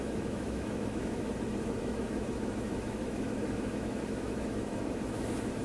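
Car engine idling steadily, heard from inside the cabin while stopped, with a brief high hiss near the end.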